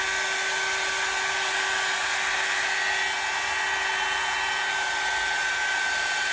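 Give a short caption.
Hot-air curl brush dryer running steadily: a high motor whine over the rush of blowing air.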